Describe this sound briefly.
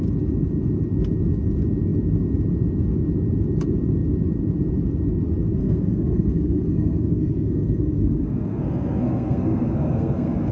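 Jet airliner cabin noise during takeoff and climb-out: a loud, steady, deep rumble of the engines at takeoff power.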